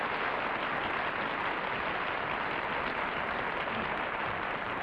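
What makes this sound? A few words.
audience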